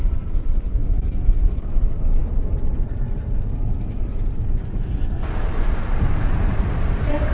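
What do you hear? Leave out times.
A loud, steady low rumble.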